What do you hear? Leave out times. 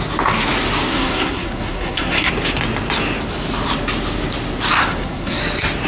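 Pages of a book being leafed through: soft paper rustles and a few small clicks.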